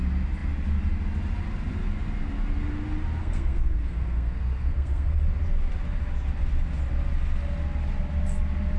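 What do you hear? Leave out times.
Ikarus 280 articulated bus heard from inside while under way: a heavy diesel rumble with its ZF automatic gearbox howling in slowly rising whines, and the axle whine the model is known for.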